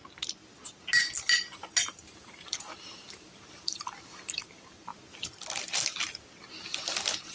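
Close-miked chewing of a spoonful of macaroni salad, with three sharp wet mouth clicks in quick succession a second or two in, then softer, scattered chewing sounds.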